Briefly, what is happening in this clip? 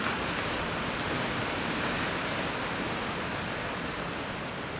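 Storm of heavy rain and gusting wind.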